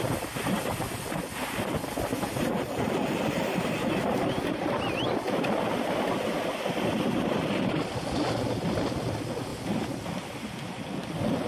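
Wind buffeting the microphone of a camera on a moving road bicycle: an uneven, gusting rumble with no steady tone.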